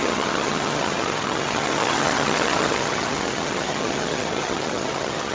Soundscapes > Nature
Mediterranean sea waves crashing onto shore
Mediterranean sea waves crashing onto the shore.
crashing, shore, waves